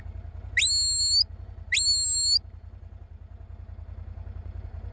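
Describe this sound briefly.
Herding whistle commands to a Border Collie working cattle: short, loud, high-pitched blasts and rising or falling chirps.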